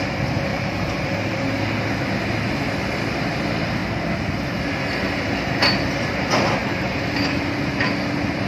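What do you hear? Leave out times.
Kobelco hydraulic excavator's diesel engine running with a steady hum while it loads a dump truck.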